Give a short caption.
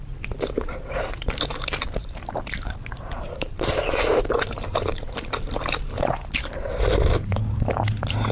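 Close-miked eating of soft-boiled eggs: wet chewing, biting and mouth smacks, with sips of spicy sauce from a wooden spoon and chopsticks clicking. The sounds come as irregular short clicks and smacks with a few louder bites.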